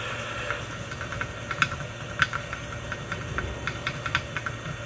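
Cotton swab wet with cleaning solution scrubbing across an ECU circuit board's components and solder joints, making irregular light ticks and scratches, a couple of them sharper about two seconds in. A low steady hum runs underneath.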